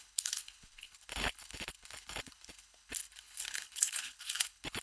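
Crunchy potato snack sticks (Jagarico) being bitten and chewed with the mouth close by. The crunching comes in two bouts, one from about half a second in and a louder one from about three and a half seconds in.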